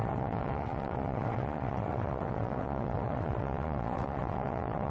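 Steady engine drone: a constant low hum with a steady higher tone above it, over an even wash of noise.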